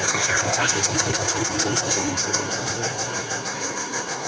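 Motor of a homemade mini lathe running, spinning a grinding wheel against a drill bit held in the tool post: a steady machine hum with a fast, even pulsing, which eases a little about two seconds in.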